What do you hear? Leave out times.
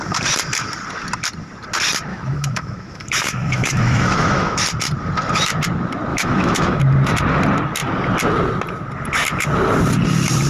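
Electric drill driving in the bolts of a scooter's engine side cover in several short runs, with sharp clicks and clinks of metal parts and tools in between.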